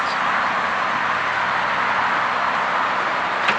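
Steady outdoor background noise, an even hiss with no distinct source, with a faint click early on and a sharper click just before the end.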